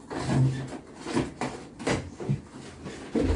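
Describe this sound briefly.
Packaging handled as a window air conditioner is lifted off its styrofoam base: plastic wrapping rustling, with scattered knocks and scrapes.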